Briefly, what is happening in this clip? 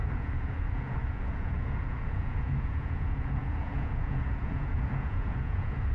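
Tokyo subway train running at speed, heard inside the car: a loud, steady rumble of wheels on rail.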